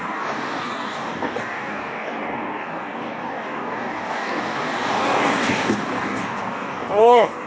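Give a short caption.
Street traffic.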